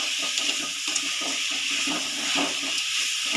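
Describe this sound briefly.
Onions and tomatoes frying in oil in an aluminium kadai, a steady hissing sizzle.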